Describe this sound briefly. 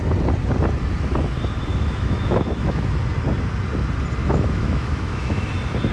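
Steady wind and road noise from riding a two-wheeler in city traffic, heaviest in the low end, with other vehicles around.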